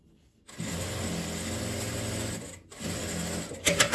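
Sewing machine stitching a zipper seam: it starts up a little under a second in, runs steadily for about two seconds, stops briefly, then runs again more quietly until just before the end.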